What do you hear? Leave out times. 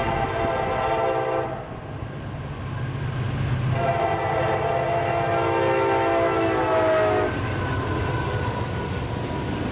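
CSX freight locomotive's air horn sounding for the grade crossing.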